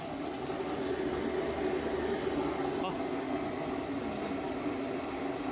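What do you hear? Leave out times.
Sesame seed washing and peeling machine running.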